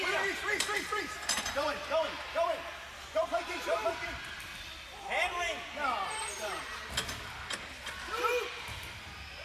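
Several voices of players and spectators calling out over one another in a large indoor soccer hall. A few sharp thuds of the ball come through, two of them close together near the end.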